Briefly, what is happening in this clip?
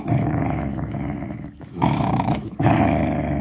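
Sealyham terrier growling over a bone.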